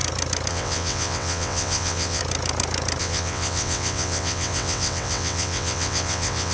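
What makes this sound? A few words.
aircraft engine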